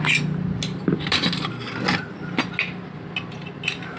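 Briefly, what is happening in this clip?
Hammer tapping a nail against the rivets of a washing machine spin-dryer motor's pressed-steel end casing to knock them out: a series of irregular, sharp metallic taps and clinks.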